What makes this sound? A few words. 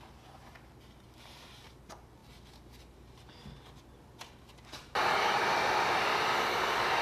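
heat gun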